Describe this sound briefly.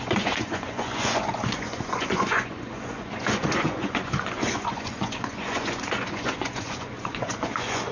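Pembroke Welsh corgi licking its lips and chewing fish, an irregular string of small wet clicks and smacks.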